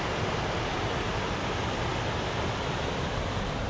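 A stream rushing steadily, with uneven low rumbling from wind on the microphone.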